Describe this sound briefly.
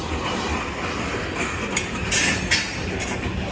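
Freight train's covered hopper cars rolling past, a steady rumble and rattle of steel wheels on rail.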